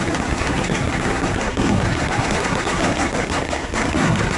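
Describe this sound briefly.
Ground-level firework battery in the Bolognese style (batteria alla bolognese) firing a long, dense run of rapid firecracker cracks, like machine-gun fire.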